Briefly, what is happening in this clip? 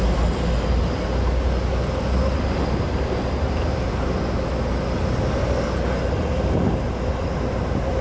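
Hino 500 concrete mixer truck driving, heard from inside the cab.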